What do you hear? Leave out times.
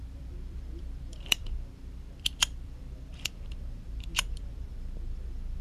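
A handful of sharp, short clicks as the finished metal-fitted steampunk pen is handled and turned in the fingers.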